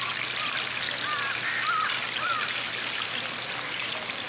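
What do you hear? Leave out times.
Starchy rinse water splashing and trickling as it is poured off soaked rice from a pot, running over a hand onto the ground.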